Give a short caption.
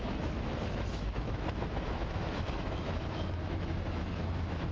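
Freight train of autorack cars rolling past close by.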